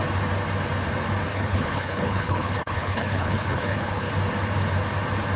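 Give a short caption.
Induction cooktop running under a saucepan of soup: a steady low hum with fan-like noise, and a couple of faint brief ticks.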